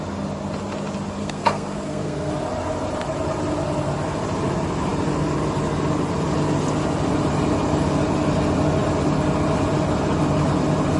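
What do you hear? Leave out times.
Bosch WAT28490NL washing machine spinning its drum on a spin-only cycle: a steady motor hum and drum whir that slowly grows louder.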